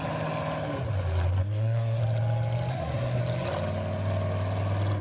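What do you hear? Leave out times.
Engine of a lifted full-size Ford Bronco mud-bog truck revving hard and unevenly as it churns through a mud pit, its pitch climbing and dropping several times as the throttle is worked.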